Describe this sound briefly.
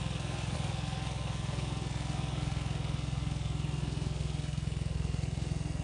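Small gasoline engine of an Economy (Power King) garden tractor idling steadily.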